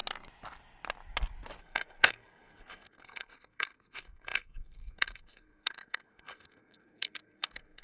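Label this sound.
mancala stones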